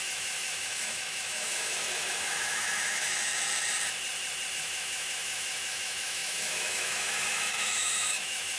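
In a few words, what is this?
belt grinder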